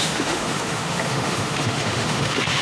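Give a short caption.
Bicycle tyres rolling over a dirt trail.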